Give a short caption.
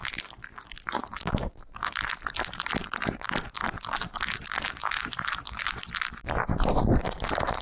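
Close-miked crunching and crackling from a thin stick pressing and scraping on small round props on a bubble-wrap sheet: a dense run of rapid crackles, heavier in a few stretches.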